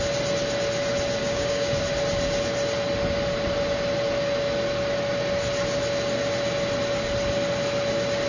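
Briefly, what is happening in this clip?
Dust extractor or shop vacuum running steadily, a constant drone with a strong steady hum.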